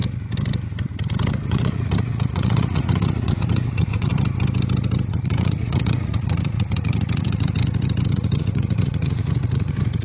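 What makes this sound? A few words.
motorcycle engine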